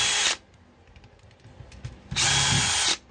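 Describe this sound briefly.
Cordless brushless drill/driver backing out the screws of an airsoft gearbox shell.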